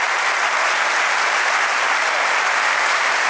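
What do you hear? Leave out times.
Theatre audience applauding, a steady, sustained ovation of many hands clapping at an even, full level.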